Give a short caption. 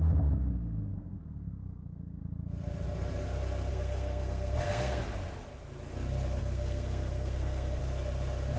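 Three car engines being revved in turn. First a 1984 Chevrolet Camaro revs a few times.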